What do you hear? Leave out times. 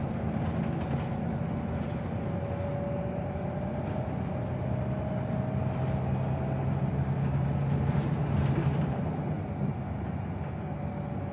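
Scania Wright Solar single-deck bus heard from a seat in its cabin, driving along with its engine running under road and tyre noise.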